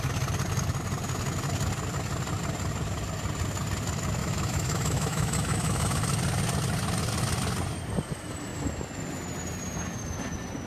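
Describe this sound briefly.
Hornby Class 50 OO gauge model locomotive running around the layout: a high motor whine over a rumble of wheels on track.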